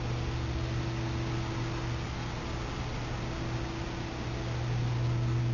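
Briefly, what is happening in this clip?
Steady low hum of running industrial machinery.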